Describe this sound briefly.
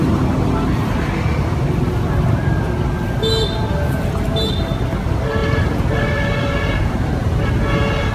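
Outdoor background of steady low road-traffic rumble.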